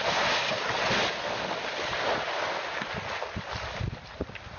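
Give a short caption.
Rockfall from a cliff face just after a controlled blast.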